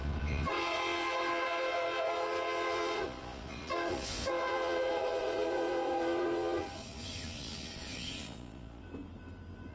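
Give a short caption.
Diesel freight locomotive air horns blowing a series of blasts, long ones with two short ones between, as warning for a grade crossing.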